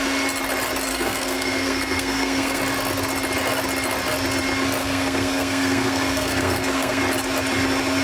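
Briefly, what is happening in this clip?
Electric hand mixer running at one steady speed, its beaters whipping a mixture of cream and caramel in a glass bowl: a steady motor hum with rattling from the beaters.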